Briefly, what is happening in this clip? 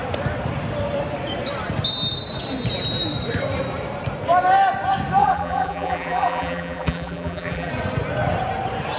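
Indoor volleyball play in a large gym: the ball being struck, shoes squeaking on the court floor, and players shouting and calling, echoing in the hall.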